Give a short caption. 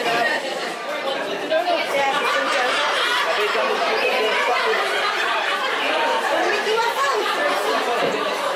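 Indistinct chatter of many diners talking at once in a large, busy restaurant dining room, with no single voice standing out.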